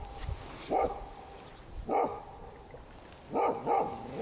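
A dog barking in short single barks about once a second, with two barks in quick succession near the end.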